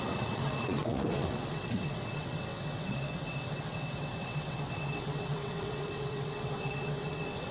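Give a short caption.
Crawler crane's diesel engine running steadily.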